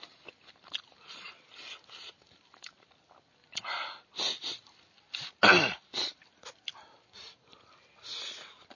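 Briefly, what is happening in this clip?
Close-up chewing and crunching of rice, grilled pork and raw green herbs eaten by hand, in short irregular bursts.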